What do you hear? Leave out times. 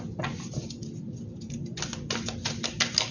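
A deck of tarot cards being shuffled by hand: a quick, irregular run of light card snaps and flicks.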